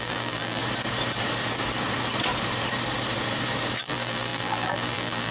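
A few sharp little clicks and scrapes of thin metal as pieces of the pacemaker's metal housing are worked off by hand and with a small tool, spread over several seconds, over a faint steady hum.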